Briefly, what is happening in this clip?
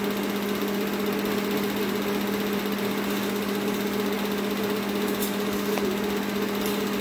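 Film projector running: a steady motor hum and whir that does not change.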